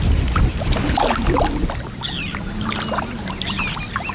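Water splashing and dripping around a kayak being pushed through very shallow marsh water, with a low rumble in the first two seconds. After that it turns quieter, with a few faint high chirps.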